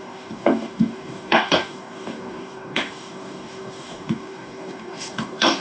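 Wooden rolling pin rolling dough on a granite countertop, with a dozen or so scattered knocks and taps as the pin is lifted and set back down on the stone; the loudest come about one and a half seconds in and again about five and a half seconds in. A faint steady hum underneath.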